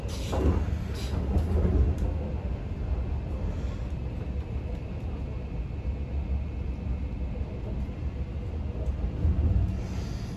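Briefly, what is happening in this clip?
Inside an MTR C-train electric metro car on the move: a steady rumble of wheels on rail with a faint whine and occasional knocks.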